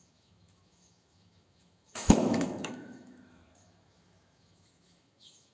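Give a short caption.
Slingshot shots at a target rig.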